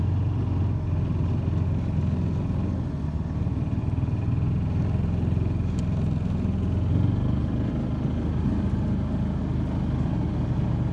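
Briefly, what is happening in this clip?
John Deere Gator utility vehicle's engine running steadily while the vehicle drives along a dirt trail, heard from the seat.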